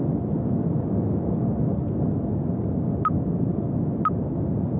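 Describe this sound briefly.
A steady, muffled low rumble.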